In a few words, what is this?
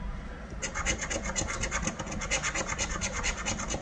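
scratch-off ticket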